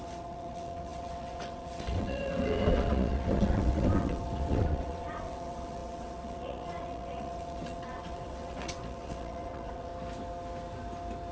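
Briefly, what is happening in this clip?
Yokohama Municipal Subway 3000A car standing still, its equipment giving a steady hum of several fixed tones that hold the same pitch throughout.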